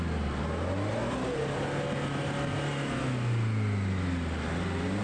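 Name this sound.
SUV engine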